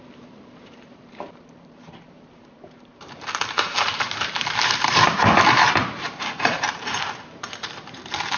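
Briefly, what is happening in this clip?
A knife sawing through the crisp breaded crust of fried king oyster mushroom cutlets onto a wooden cutting board.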